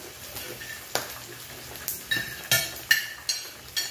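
Metal spoons and forks clinking against plates, about seven sharp ringing clinks that come thicker in the second half, over the faint steady sizzle of pork belly cooking on an electric tabletop grill.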